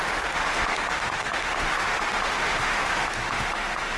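Large seated audience applauding steadily. The clapping thins out a little over the last second or so.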